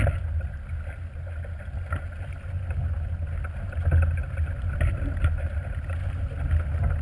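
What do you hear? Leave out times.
Wind buffeting the microphone of a camera mounted on a small plywood sailboat, over water rushing and slapping along the hull as the boat sails fast through chop. Several louder splashes of water stand out from the steady rumble.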